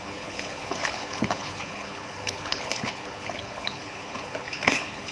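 Wet squelching and smacking of bare hands kneading marinade into raw duck in a plastic tub, in irregular short squishes, the loudest near the end, over a steady hiss.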